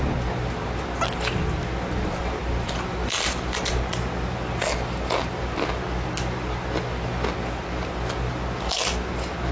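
Crisp pork chicharon (fried pork rind cracklings) crunching as it is bitten and chewed, in short sharp crunches: two loudest bites, about three seconds in and about eight and a half seconds in, with smaller crunches between.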